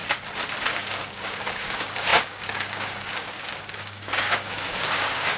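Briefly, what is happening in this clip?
Clear plastic wrapping crinkling and rustling as a rolled, vacuum-compressed mattress is unwrapped and handled.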